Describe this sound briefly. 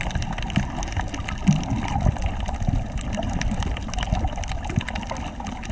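Water splashing and sloshing close to the microphone, with many small crackling splashes.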